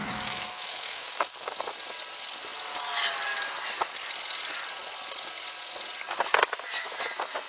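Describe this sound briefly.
Hand file rasping back and forth on the aluminium of a Minarelli scooter crankcase, widening the intake reed opening so larger KX85 reeds will fit; a long run of irregular, scratchy file strokes.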